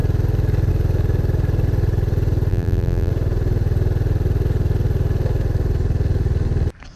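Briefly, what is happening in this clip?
Motorcycle engine running steadily while being ridden, with a heavy low rumble.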